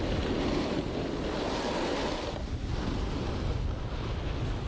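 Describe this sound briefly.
Snowboard carving down a groomed slope: the board's edges hissing and scraping on the snow in long swells, under heavy wind rumble on the microphone.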